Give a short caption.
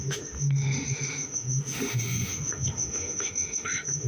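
Crickets chirping in a steady high trill, with low irregular thumps of footsteps on paving and two brief rustling bursts.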